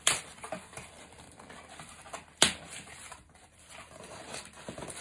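Cardboard shipping box opened by hand: two sharp snaps of tape and cardboard about two seconds apart, with scattered crackling and rustling of the flaps between them and again near the end.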